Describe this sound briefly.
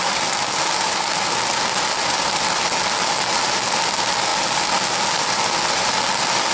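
Steady rain falling on a car's roof and glass, heard from inside the cabin as an even hiss with an occasional single drop ticking.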